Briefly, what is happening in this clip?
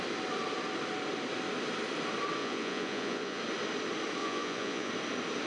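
NS yellow-and-blue double-deck electric train running into an underground station platform, a steady rumble and hiss echoing off the hard walls.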